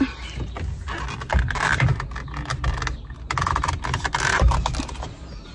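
A steering wheel cover being stretched and worked onto a car's steering wheel by hand: bursts of rubbing and scuffing with a few sharp clicks and taps.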